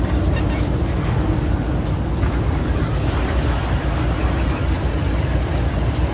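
Steady outdoor noise, a low rumble with hiss, with a brief faint high whistle about two and a half seconds in.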